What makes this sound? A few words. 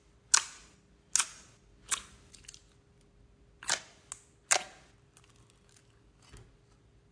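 slime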